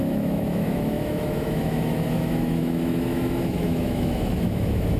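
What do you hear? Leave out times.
MGB GT V8's V8 engine heard from inside the cabin at racing speed, loud throughout. Its note climbs and drops back again and again as the car accelerates and lifts off through the wet lap.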